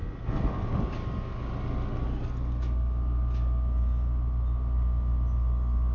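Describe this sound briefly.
Heat pump outdoor unit running in cooling mode.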